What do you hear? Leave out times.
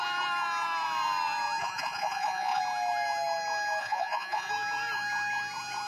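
Several emergency-vehicle sirens sounding at once.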